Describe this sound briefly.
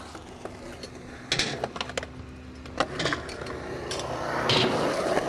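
Skateboard wheels rolling on smooth concrete, broken by many sharp snaps and slaps as the board is popped and lands, with longer scraping stretches of trucks grinding on concrete ledges.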